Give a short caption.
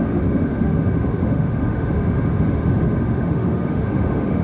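Helicopter turbine and rotor noise heard from inside the cabin during the landing: a steady, loud drone with a constant high-pitched turbine whine above it.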